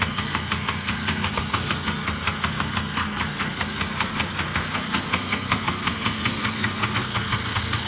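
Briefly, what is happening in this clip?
1957 Tohatsu 98cc two-stroke motorcycle engine idling steadily, with a rapid, even firing beat.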